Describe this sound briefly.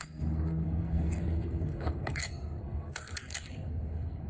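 Metal cat-food can handled and its food scraped out onto the lid on concrete.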